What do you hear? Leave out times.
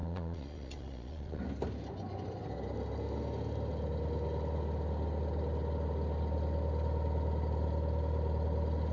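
Motorboat engine running at low speed.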